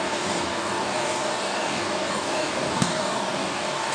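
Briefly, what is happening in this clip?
Steady mechanical hum with several steady tones, from running machinery.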